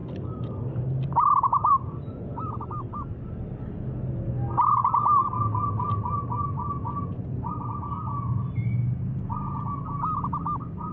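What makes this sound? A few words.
zebra dove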